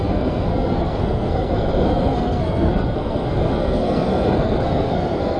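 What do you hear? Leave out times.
Ocean surf washing against a rock ledge: a steady rushing, with wind on the microphone.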